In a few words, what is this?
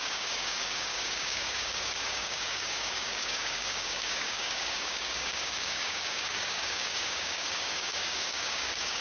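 hiss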